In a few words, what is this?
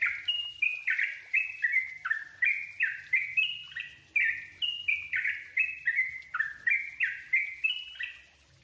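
bulbul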